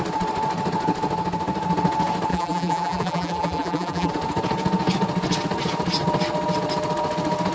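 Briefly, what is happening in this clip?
CNY E960 computerized embroidery machine stitching, its steady hum carrying the rapid, even ticking of the needle strokes.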